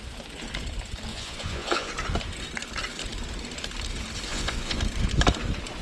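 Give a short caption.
Hardtail mountain bike (Trek Marlin 7) ridden along a dirt trail: tyres rolling over dirt and roots with a continuous rough rumble, broken by frequent irregular knocks and rattles from the bike over bumps.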